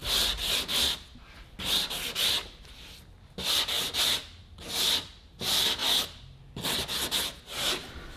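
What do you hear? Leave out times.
Hand block-sanding of body filler on a fiberglass car fender: sandpaper rasping back and forth in strokes.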